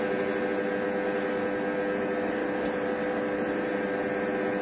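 Cecotec Mambo 8590 kitchen robot running with its lid closed, cooking at 100 °C on speed 1: a steady hum with a constant tone.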